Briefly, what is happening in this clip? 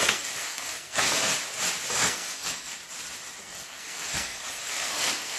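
Bubble wrap and plastic wrapping rustling and crinkling in uneven bursts as it is pulled off a metal exhaust muffler and pipe, with a couple of dull knocks.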